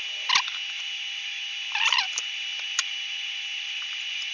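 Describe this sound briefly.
Light clicks and taps of a soldering iron and desoldering gun against the wires and fuse holder of a Commodore 128 power supply as the wires are desoldered, with a few faint squeaks.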